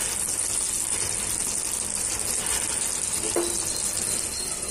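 Chicken gravy simmering in an open pan on the stove: a steady, soft sizzling hiss.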